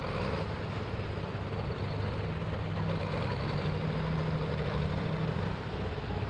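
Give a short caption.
Hot farm class pulling tractor's diesel engine idling steadily at the sled, waiting to be hooked up for its pull.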